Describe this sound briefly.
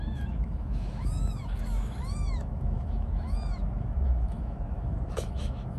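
Tiny kittens mewing.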